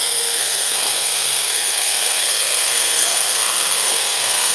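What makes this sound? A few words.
hiss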